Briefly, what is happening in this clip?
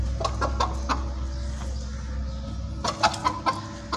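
Hen clucking in short notes while children try to catch it in its wire-mesh coop.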